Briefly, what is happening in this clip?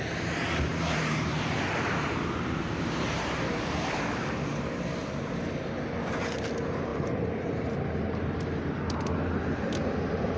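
Road traffic passing close by: cars swell and fade one after another.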